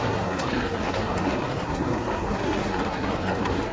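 Boat engine running steadily with wind and water noise, and a few light clicks and rattles.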